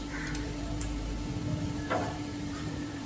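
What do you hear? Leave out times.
Hot oil sizzling in a clay pot as urad dal fries for a tempering, with a few sharp ticks.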